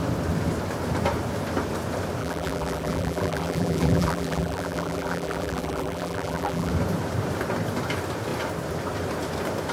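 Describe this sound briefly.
Thunder rumbling low over steady rain.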